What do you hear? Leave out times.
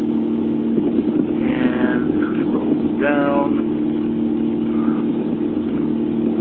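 A steady low electrical or machine hum made of several fixed tones.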